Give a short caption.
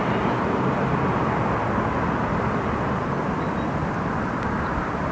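NorrTåg X62 electric multiple unit running into the station, a steady rolling and running noise that slowly grows fainter and duller as the train moves away.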